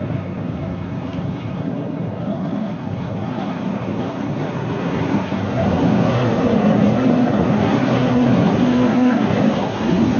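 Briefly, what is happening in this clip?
Engines of a side-by-side UTV and 4x4 ATVs revving under load in a mud bog, the pitch rising and falling again and again as the throttle is worked.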